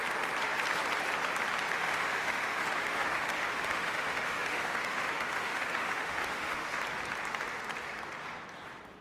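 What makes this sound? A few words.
audience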